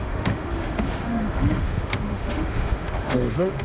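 A rowboat being rowed, its oars working in metal oarlocks with occasional sharp knocks and water moving around the hull, over a steady low rumble of wind on the microphone.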